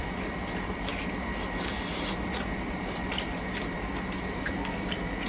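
Close-miked chewing of two people eating with their hands, with scattered small mouth and finger clicks over a faint steady background hum.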